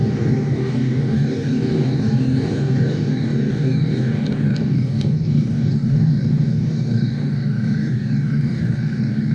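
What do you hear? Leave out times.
Steady low mechanical hum, like a running fan or motor, heard through the lecture room's speakers from the demonstration video.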